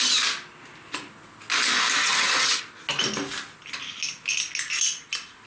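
Drill chuck being tightened by hand onto square wooden stock, giving a run of quick ratcheting clicks, along with rustling and knocks as the drill and stick are handled.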